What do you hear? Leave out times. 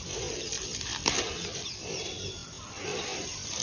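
Leafy weeds rustling as a hand picks leaves from them, with a few brief snaps and crackles of stems.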